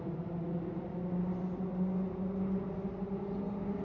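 Metro train running through a tunnel, heard from inside the carriage: a steady rumble with a motor hum that rises slowly in pitch as the train gathers speed.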